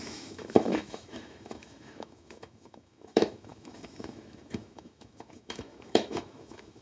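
Screws being driven by hand with a screwdriver through flat metal mending plates into a panel: irregular clicking and scraping, with a few sharper knocks of the tool and hands against the plates.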